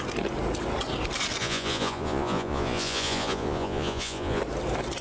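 Packed snow crunching as it is bitten and chewed, in a string of crisp crunches over a steady low hum.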